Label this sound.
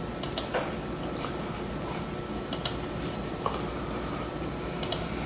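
computer mouse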